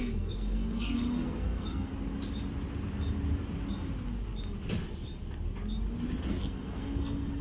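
A bus's engine cooling fan running loudly over the engine's drone, its pitched hum rising twice as it speeds up. A faint tick about twice a second and a couple of sharp knocks are heard.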